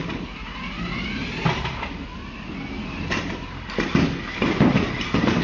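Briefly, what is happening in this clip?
Remote control car's small motor whirring in uneven runs, its pitch rising and falling, with sharp knocks and clatters as the car moves about.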